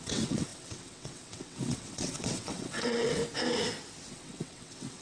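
Homemade slime being squeezed and stretched by hand: a few soft clicks and pops, then two short squelching sounds about three seconds in.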